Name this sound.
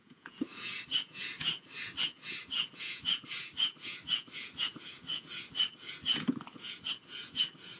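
air pump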